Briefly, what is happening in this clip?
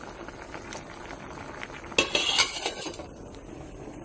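Potatoes, onions and chillies boiling in a steel pot, a steady hiss, with metal clanks and clatters against the pot.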